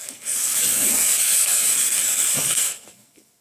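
Fused Clapton coils in a dripping atomizer firing at 75 watts, the e-liquid crackling and sizzling with an airflow hiss during one long draw. It starts about three-quarters of half a second in, holds steady for about two and a half seconds, then cuts off as the draw ends.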